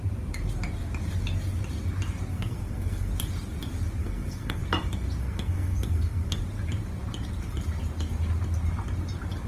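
Water poured slowly from a bottle into a glass jar packed with pickling vegetables: a faint trickle and dripping, with a few light ticks against the glass.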